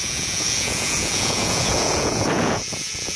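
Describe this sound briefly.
Wind rushing over the microphone during a zip line ride, with a steady high whir of the trolley running along the steel cable.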